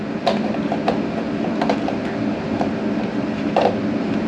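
A phone in its Quad Lock case being pushed and twisted against a Quad Lock motorcycle handlebar mount while it is worked into position: a scatter of light plastic clicks and taps, the loudest about half a second in and again near four seconds.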